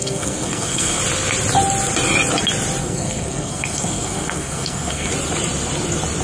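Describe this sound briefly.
Papad frying in shallow oil in an iron kadai: a steady light sizzle, with the steel spatula clicking and scraping against the pan as it is pressed and turned.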